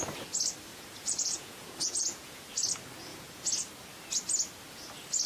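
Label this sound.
chirping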